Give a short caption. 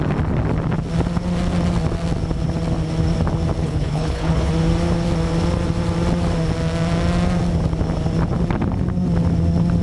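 Blade 350 QX quadcopter's brushless motors and propellers, heard from the aircraft itself.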